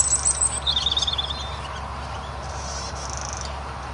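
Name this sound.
birds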